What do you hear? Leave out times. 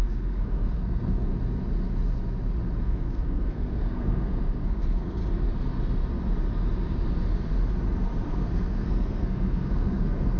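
Steady low rumble of a car cruising on an expressway: road, tyre and engine noise heard from inside the cabin.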